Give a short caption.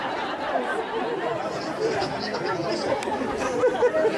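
Crowd chatter: many voices talking over one another, with no single clear speaker.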